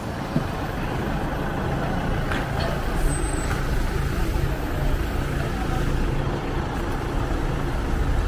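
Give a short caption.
Cable car machinery running with a steady low hum and rumble that slowly grows louder, as heard from inside the cabin.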